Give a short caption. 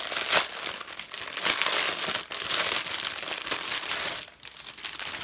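Packaging crinkling and rustling in uneven surges as items are rummaged through and unwrapped by hand.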